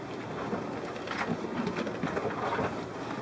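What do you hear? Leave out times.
Steady watery hiss of running aquarium filtration and bubbling water, with scattered light clicks and rustles of handling.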